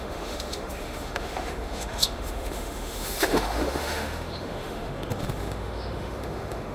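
A metal weed rake on a rope is thrown into the river and lands with a splash about three and a half seconds in, cast out to clear water weed from a fishing spot.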